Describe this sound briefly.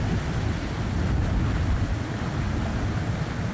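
Wind buffeting the microphone and water rushing past the hull of a moving lake passenger boat, over the boat's engine rumble.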